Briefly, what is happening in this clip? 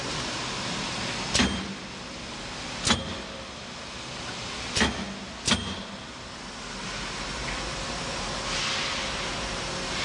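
Machine with pneumatic pull rolls running with a steady hum.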